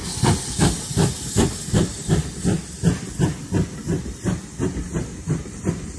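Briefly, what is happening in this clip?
Steam locomotive passing close by under power: regular exhaust chuffs with steam hissing, growing louder as it comes near.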